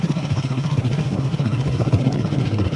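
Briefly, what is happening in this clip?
A motor vehicle engine running steadily, a low, even drone with a fast pulsing beat.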